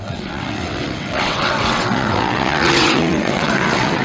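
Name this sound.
dirt bike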